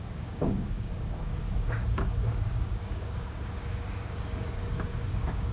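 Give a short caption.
Sparse light clicks and scrapes of a hand tool as a hose clamp is tightened on a heater hose in the engine bay, over a steady low rumble.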